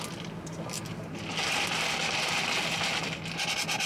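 Paper straws scraping through the plastic lids of iced coffee cups and stirring the drinks: a soft rubbing, scraping rustle that grows stronger about one and a half seconds in.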